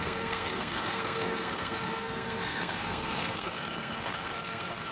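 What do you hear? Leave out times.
Fronius MIG/MAG torch on a TPS 500i power source welding heavy steel plate at about 280 A and 27 V, 1.2 mm wire under argon–CO2 shielding gas: a steady spray-arc hiss.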